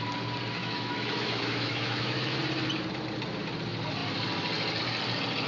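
Heavy engine of a WWII-era armoured military vehicle running steadily as it drives slowly past, a low, even engine note with little change in speed.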